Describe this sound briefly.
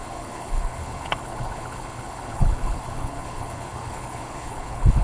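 Steady hiss and low hum of a webcam microphone, broken by a few dull low thumps as the handheld iPod Touch is handled and tapped.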